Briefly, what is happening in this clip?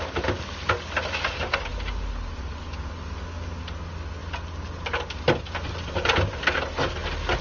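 Heavy diesel earthmoving machinery running, with a continuous low engine drone. Dense clattering and knocks fill the first part.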